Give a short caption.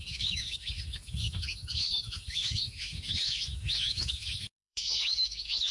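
Pikikat alis kuning songbird chattering in fast, high trills and chirps, almost without pause.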